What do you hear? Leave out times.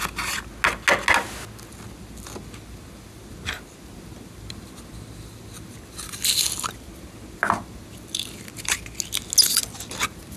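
Scattered short scrapes, clicks and rustles from hands working slime ingredients: a plastic spatula scraping pressed makeup out of a compact palette.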